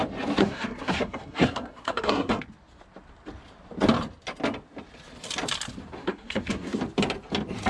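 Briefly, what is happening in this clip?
Broken cable-type window regulator from a BMW 1 Series door, its metal rails and loose cables clattering and scraping against the door's inner panel as it is worked out through the openings.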